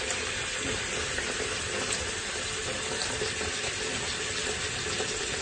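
Bathroom sink tap running, a faint steady hiss of water.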